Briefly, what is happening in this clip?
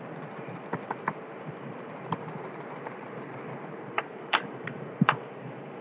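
A handful of short, sharp clicks at a computer desk, spaced irregularly over a faint steady hiss.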